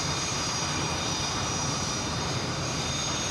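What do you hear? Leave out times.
Learjet 45's twin rear-mounted Honeywell TFE731 turbofans running at idle: a steady high whine over a low rumble.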